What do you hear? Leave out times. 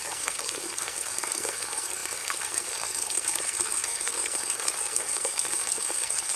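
Wetland ambience: a steady hiss of trickling water.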